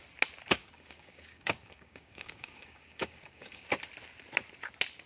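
Hoe blade chopping into soil and roots while digging a planting hole: a string of sharp, irregular strikes, about eight strong ones with a few lighter taps between.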